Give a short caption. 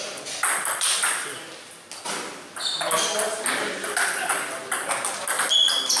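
Table tennis rallies: a ping-pong ball being struck by rubber-faced paddles and bouncing on the table, a quick run of sharp clicks that stops and restarts between points.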